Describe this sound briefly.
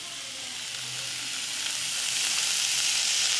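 Ghee ladled onto a piece of hot charcoal in a small steel bowl, sizzling and smoking to give the dish a smoky flavour. A few light clicks come first.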